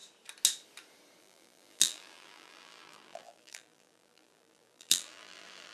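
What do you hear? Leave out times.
A small handheld butane torch being worked.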